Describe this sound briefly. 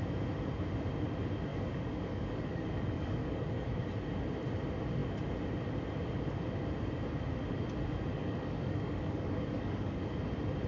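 Cabin noise of an Airbus A319 with CFM56-5B engines, heard from a seat beside the wing on approach: a steady, loud rumble of airflow and engine, with a faint steady high whine above it.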